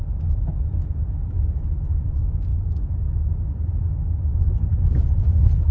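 Car driving, heard from inside the cabin: a steady low rumble of engine and road noise, growing a little louder about four and a half seconds in.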